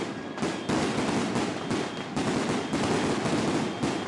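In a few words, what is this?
firecrackers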